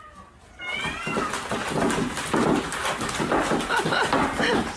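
A pet animal's high, wavering cries, several in a row.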